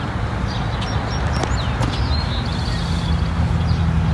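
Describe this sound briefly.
Footsteps crunching on gravel, with birds chirping in the background and a low steady hum.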